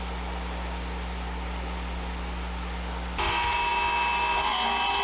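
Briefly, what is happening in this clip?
Wood lathe running with a carbide turning tool cutting a long aromatic cedar spindle: a scraping cut over a steady motor hum, broken by several short pauses.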